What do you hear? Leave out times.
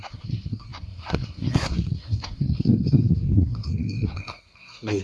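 Uneven low rumble of handling and wind noise on a handheld phone microphone as it is carried over the grass plot, with a few light clicks.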